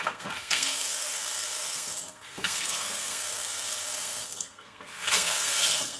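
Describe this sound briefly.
Bristan Monza kitchen mixer tap running into a stainless steel sink, its flow turned off and on again several times with the lever. The tap has newly replaced cartridges.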